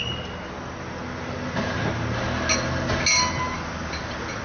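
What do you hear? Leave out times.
Steam locomotive slowly shunting narrow-gauge goods wagons, with a steady rolling rumble.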